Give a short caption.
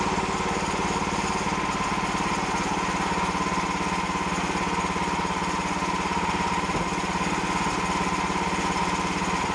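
Woodland Mills HM122 portable bandsaw sawmill running at working speed: its small gasoline engine drives the band blade with a steady drone and an even whine.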